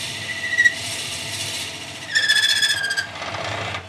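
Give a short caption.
Lathe tool cutting inside the mouth of a spinning cypress vase.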